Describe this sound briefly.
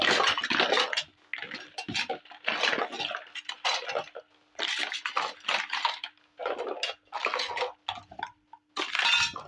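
Small plastic toy kitchen pieces (pots, cups, teapot, toy stove) clattering and rattling against each other and a plastic basket as they are handled and tipped out. The clatter comes in dense runs of clicks with short pauses between.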